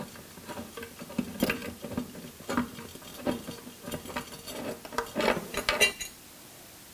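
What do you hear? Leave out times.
Small irregular clicks and metallic taps of a screwdriver working the screws of a metal gripper profile.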